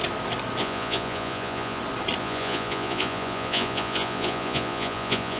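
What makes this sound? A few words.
terminal block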